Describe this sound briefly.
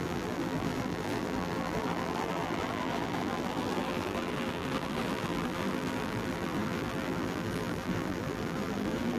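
E231 series electric commuter train running past on the Chuo-Sobu local line, a steady rumble of wheels on rails mixed with city traffic noise.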